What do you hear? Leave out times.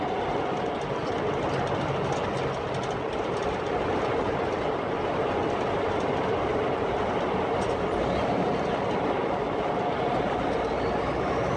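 M35A2 2½-ton army truck driving at road speed, heard from inside the cab: a loud, steady din of engine, drivetrain and tyres.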